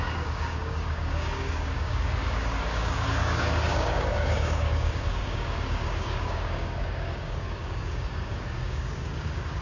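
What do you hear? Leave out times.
Steady low rumble with a broad hiss: outdoor background noise.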